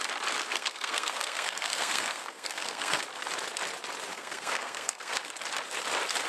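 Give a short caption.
Close rustling and crinkling of gear being handled and packed up, dotted with many small knocks and clicks.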